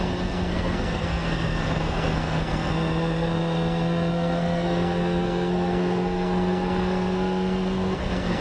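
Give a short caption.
Fun Cup race car engine heard from inside the cockpit at racing speed.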